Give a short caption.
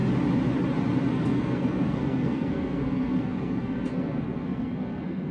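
EnviroKlenz air purifier's fan running: a steady rush of air with a low motor hum, stepped down through its speed settings with the control knob.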